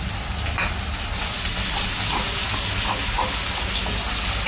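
Chopped green onion, garlic, green chilli and ginger sizzling in hot oil in a heavy-bottomed kadai, stirred with a spatula. One sharp knock comes about a second in, with a few lighter clicks after.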